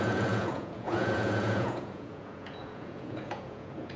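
Electric home sewing machine stitching a hem in two short runs of under a second each, with a brief pause between them. It stops about halfway through, and a few faint clicks follow.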